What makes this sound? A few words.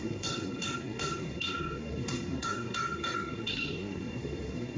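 hammer on anvil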